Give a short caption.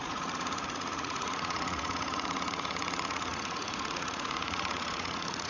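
Loud power-tool noise in several clips that start and stop abruptly.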